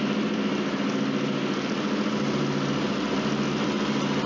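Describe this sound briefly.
A trolley car's engine running as the car approaches slowly along the track: a steady hum that grows gradually louder.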